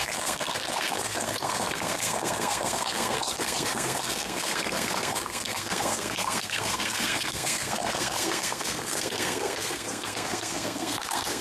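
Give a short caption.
Four-week-old golden retriever puppies nursing: a dense, steady run of wet smacking and clicking as they suckle.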